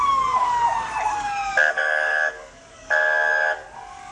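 Fire truck siren wailing, falling slowly in pitch, then two loud horn blasts about a second apart, after which the siren starts rising again near the end.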